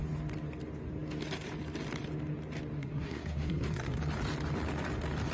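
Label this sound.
plastic bag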